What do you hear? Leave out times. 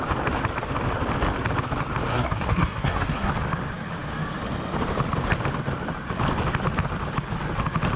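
RC car driving, heard from its onboard camera: the drivetrain and tyres running over pavement with a busy, rattling noise.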